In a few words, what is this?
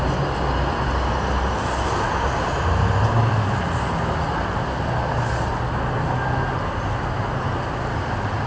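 ambient noise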